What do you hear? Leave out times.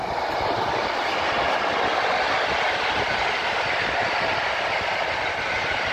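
PKP Intercity EP07 electric locomotive and its passenger coaches passing close by at speed.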